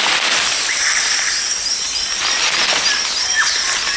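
Tropical rainforest ambience: a steady hiss of insects with a few short bird chirps. A rustle of leaves and stem right at the start as the rattan is grabbed, and a couple of faint clicks in the middle.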